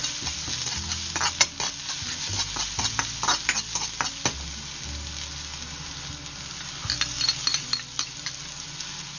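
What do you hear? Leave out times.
Stir-frying in a wok: food sizzling loudly in hot oil, with frequent sharp clicks and scrapes of a spatula against the pan.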